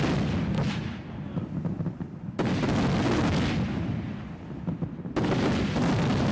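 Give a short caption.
Professional fireworks display.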